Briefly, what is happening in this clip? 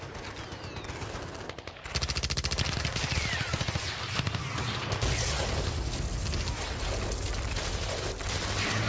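Battle sound.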